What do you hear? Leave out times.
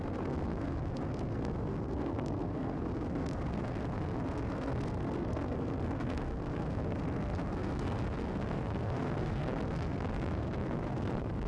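Loud, steady wind rumble on the microphone while riding a Daymak Kingston 72-volt electric scooter, mixed with the scooter's travel noise.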